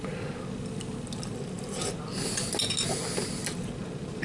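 Metal spoon clinking and scraping in a ceramic bowl of cereal and milk: a few light, scattered clinks, the sharpest about two and a half seconds in.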